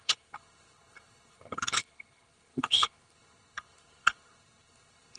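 Hard plastic clicking and knocking as a 3D-printed case is pushed and fitted closed around a breadboard, in short separate clicks with a louder knock near the end.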